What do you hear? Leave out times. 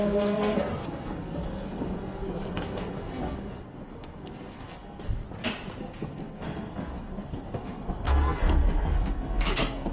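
Sounds of walking through an airport terminal corridor: scattered clacks and clicks over a steady background.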